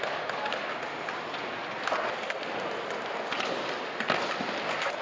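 Skateboard wheels rolling and boards knocking on wooden ramps, with several sharp clacks; the loudest comes a little over four seconds in.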